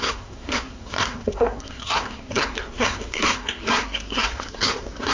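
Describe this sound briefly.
Close-miked eating sounds.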